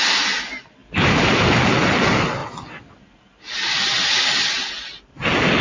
Sound effects > Human sounds and actions
Breathing - Male
I needed a sample of breathing, could not find one so had to make one myself.
human, man, Breathing